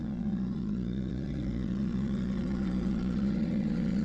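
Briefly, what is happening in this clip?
Honda Civic four-cylinder engine idling steadily, with a valve tick that the owner hopes means only that the valves need adjusting.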